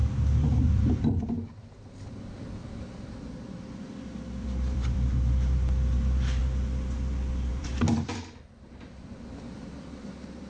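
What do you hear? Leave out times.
MIG welder arc crackling and sizzling as a steel pin is tacked.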